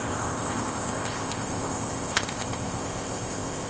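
Steady, high-pitched chirring of insects, with a couple of faint clicks about two and a half seconds in.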